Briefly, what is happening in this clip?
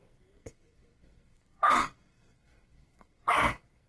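Small Yorkshire terrier barking at the television.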